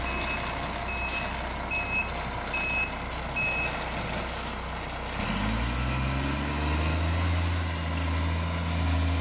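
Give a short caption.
Diesel engine of a fuel-oil tank truck stuck in snow, revving hard, dropping back.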